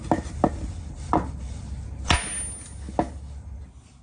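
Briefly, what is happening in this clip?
Sharp metal taps and clinks of steel tools against a John Deere engine's cast-iron block, crankshaft and main bearing cap, coming at irregular intervals, several with a brief high ring, as the cap is worked into line.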